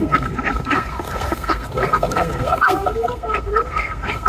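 Mallard ducks quacking close by in a string of short calls, the loudest about three seconds in, as they gather to be fed.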